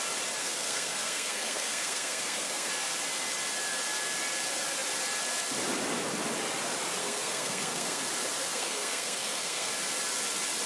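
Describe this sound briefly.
Torrential rain pouring down onto and through a station's glass roof: a loud, steady rushing hiss of falling water.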